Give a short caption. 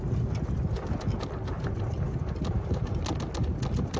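Vehicle rolling slowly along a sandy woodland track: a steady low rumble with wind on the microphone.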